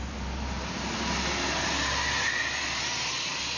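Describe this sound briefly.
Hino diesel lorry loaded with bricks passing close by.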